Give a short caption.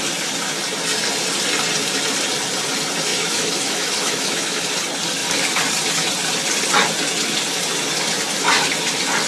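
Water running from a bathtub tap into the tub, a steady rushing sound.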